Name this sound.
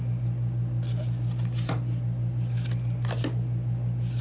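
photocards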